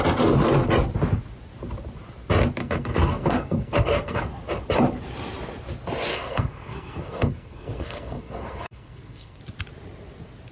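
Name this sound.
chisel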